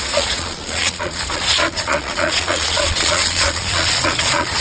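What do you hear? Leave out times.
Standard Poodle panting close to the microphone, a long run of repeated breaths.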